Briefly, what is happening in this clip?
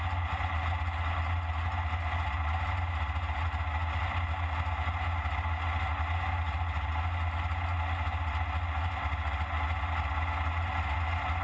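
AMC Pro Stock drag car's V8 engine running, loud throughout.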